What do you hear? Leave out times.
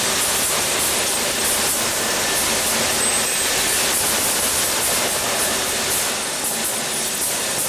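Dense, continuous clatter of small metal pieces pouring down the chute of an X-ray spectral ore and scrap separator, with a steady hiss from the machinery.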